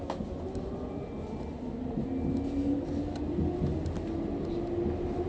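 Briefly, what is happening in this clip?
Tokyu 9000 series electric train running, heard on board.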